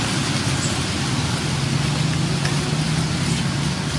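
Steady outdoor background hiss, with a low steady hum that sets in about a second in.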